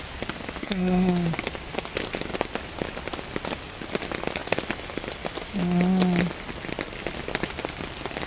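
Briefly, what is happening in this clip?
Drizzle falling on a camping flysheet tarp and the grass around it: a steady, dense patter of small drops.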